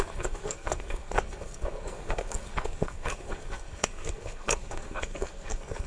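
Close-miked chewing of a mouthful of mala stir-fry with spinach: irregular mouth clicks several times a second.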